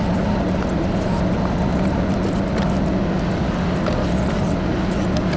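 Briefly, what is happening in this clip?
TYM 2515H compact tractor's three-cylinder diesel engine running at a steady speed, with a few faint clicks and knocks now and then.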